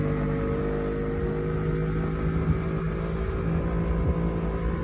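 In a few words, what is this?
outboard motor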